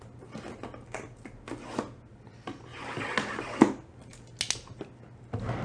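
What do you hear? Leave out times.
Trading-card boxes being opened by hand and their foil card packs handled: scattered crinkling and tearing of wrap and packaging, with light clicks and knocks of cardboard.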